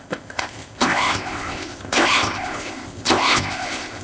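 Recoil pull-starter on a Parkside PGI 1200 B2 inverter generator's small four-stroke engine, pulled three times about a second apart on choke. Each pull is a sudden whirr of cord and cranking engine that falls in pitch and fades without the engine catching. Light clicks come first as the starter handle is gripped.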